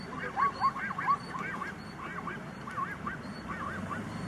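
A rapid series of short animal calls, each rising and falling in pitch, several a second, coming thickest in the first second and a half and thinning out later.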